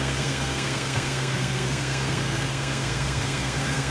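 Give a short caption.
A motorboat's engine running steadily at cruising speed, a constant low drone that holds one pitch, with a haze of water and wind noise over it.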